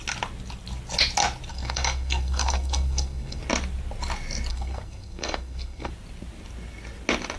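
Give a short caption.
Crunchy bites and chewing of dry, crumbly edible clay.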